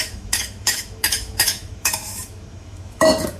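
Metal chopsticks tapping and scraping against a small stainless steel bowl, a quick run of sharp clinks about three a second, as fermented bean curd sauce is scraped out of it. About two and a half seconds in comes one louder metallic clank that rings briefly.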